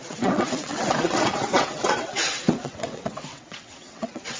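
A cardboard box of steel cookware being handled, with rustling and scraping of the cardboard and irregular knocks and clatter as the box is turned over and set down.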